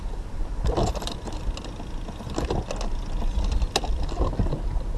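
Wind rumbling on the microphone, with a scattered run of light clicks and knocks and one sharper click about four seconds in.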